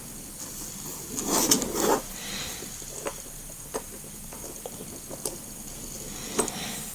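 Small plastic blocks of a Xiaomi fidget cube clicking and rubbing together as they are handled and fitted with pins. Scattered light clicks, with a louder scraping rustle about one and a half seconds in and again near the end.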